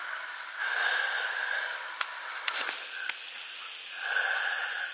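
Two soft, breathy breaths close to the microphone, one about a second in and one near the end, with a few faint clicks of the camera being handled in between.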